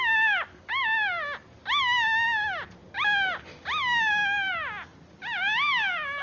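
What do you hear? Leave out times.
Two-day-old West Highland White Terrier puppy crying.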